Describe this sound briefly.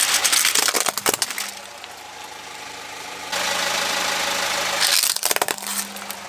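A car's engine running while its tyre rolls over hard plastic toys, breaking them with clusters of sharp cracks and snaps.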